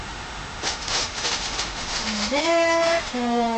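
A person's voice making wordless drawn-out tones: a note slides up and is held briefly, then a lower note follows near the end. Before it there is about a second and a half of scratchy noise.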